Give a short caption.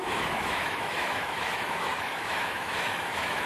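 A Virgin Trains tilting express train passing close at speed.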